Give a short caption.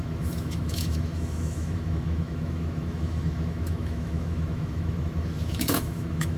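Steady low electrical or machine hum with several faint even tones, and a few light clicks and taps from handling the soldering work.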